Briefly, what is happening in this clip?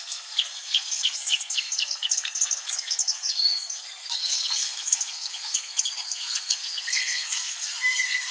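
Many wild birds calling and chirping at once in a dense, continuous chorus of short high chirps and trills.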